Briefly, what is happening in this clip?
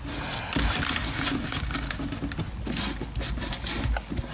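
A thin sheet of origami paper being folded and creased by hand: faint scattered rustles, crinkles and soft clicks of the paper.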